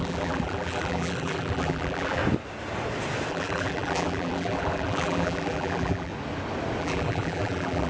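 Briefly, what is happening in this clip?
Double-stack container train's well cars rolling steadily past, with loud wheel rumble and clicking over the rail joints.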